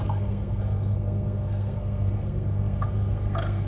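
Blended juice trickling faintly as it is poured through a metal sieve into a glass, over a steady low hum. A few light clicks come near the end.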